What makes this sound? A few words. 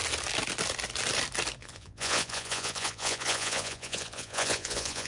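plastic wrap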